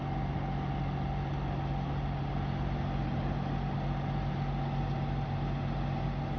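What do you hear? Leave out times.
A crane truck's Caterpillar 3126B diesel engine running steadily with a steady thin whine, while the hydraulic outriggers are being swung out.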